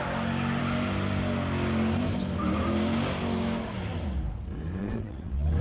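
Pickup truck doing a burnout: the engine is held at high revs while the rear tires spin and squeal against the pavement. Near the end the revs drop and climb again a couple of times.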